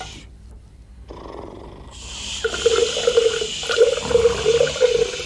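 Water poured from a glass jug into a drinking glass: a short pour at the start, then a longer pour from about two seconds in to the end. A wavering steady tone, the loudest sound here, runs through the middle of the second pour.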